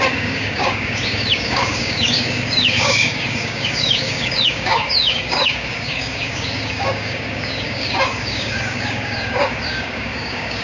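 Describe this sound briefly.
Birds calling.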